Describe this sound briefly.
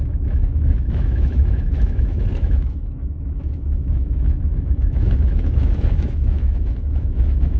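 A vehicle driving on a gravel road: a steady low rumble of engine and tyres on the gravel.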